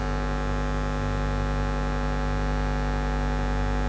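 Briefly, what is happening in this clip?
Steady electrical mains hum and buzz on the audio line, unchanging in level and pitch, with nothing else rising above it.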